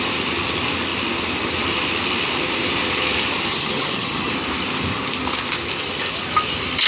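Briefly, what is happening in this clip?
JCB NXT 225LC M tracked excavator's diesel engine running steadily under load.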